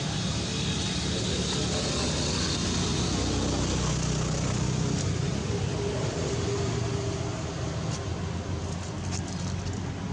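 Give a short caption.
Steady low rumbling background noise with a few faint clicks.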